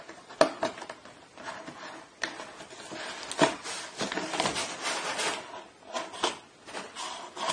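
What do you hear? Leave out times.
Cat scratching and shifting about inside a cardboard box.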